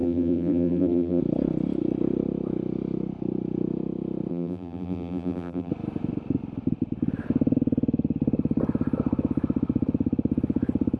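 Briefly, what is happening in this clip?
Beta dirt bike's single-cylinder engine running under load on a trail.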